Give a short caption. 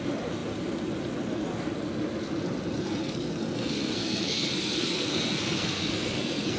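Thin batter dripping through a perforated ladle into hot oil and sizzling.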